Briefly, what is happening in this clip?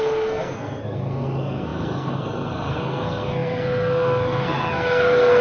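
Electric motor and propeller of an E-flite T-28 Trojan 1.2m RC model plane running at high power on a 4S LiPo: a steady whine that fades as the plane flies off and grows louder again as it comes back.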